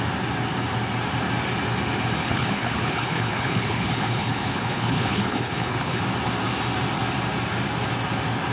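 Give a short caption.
Large floor-standing band saw switched on.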